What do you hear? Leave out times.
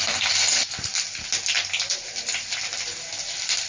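Tempering spices hitting hot oil in a metal kadai: ajwain, panch phutan, dried red chillies and curry leaves.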